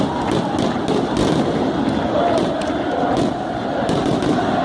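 Firecrackers going off in quick, irregular succession over the steady noise of a stadium crowd, with one heavier bang about one and a half seconds in.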